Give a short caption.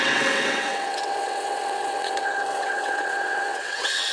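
Milling machine spindle running as an end mill cuts hex flats into a bolt head under flood coolant: a steady whine over a constant cutting hiss.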